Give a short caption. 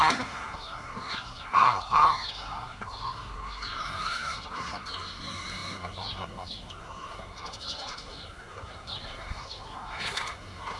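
Farmyard poultry calling: hens clucking and geese honking.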